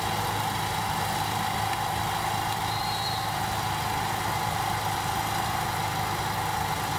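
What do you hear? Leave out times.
Birds chirping in short quick notes over a steady hum of traffic and outdoor background noise.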